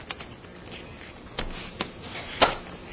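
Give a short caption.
A cat crunching and gnawing on cooked chicken bones: irregular crisp cracks and clicks.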